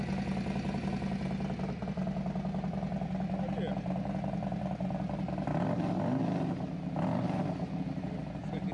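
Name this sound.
motorcycle engine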